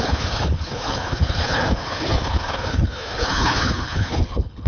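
Radio-controlled monster truck driving across dirt, its motor running and revving and its tyres working the loose ground. It eases off briefly near the end.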